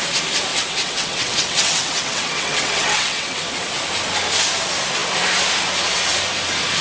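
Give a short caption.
Factory machinery running steadily with a low hum and constant metallic clattering.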